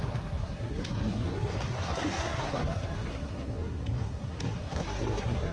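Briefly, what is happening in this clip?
Wind buffeting the camera microphone with a steady low rumble, over sea waves washing against the rocks of a seawall. A few faint clicks come through.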